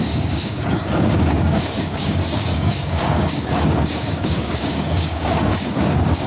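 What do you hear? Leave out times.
Marching band's drum line playing a loud street cadence.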